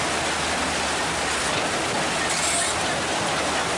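Hydraulic excavators' diesel engines running under load while digging mud: a steady low rumble under a loud, constant rushing noise.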